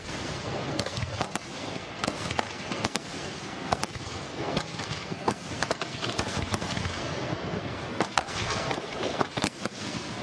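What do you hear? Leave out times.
Aerial firework shells bursting one after another in a fireworks display: sharp bangs coming thick and fast over a continuous rumble of explosions.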